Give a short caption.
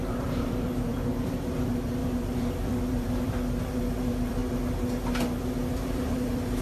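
Steady drone of the fishing boat's engine and deck machinery: a constant hum with a firm steady tone.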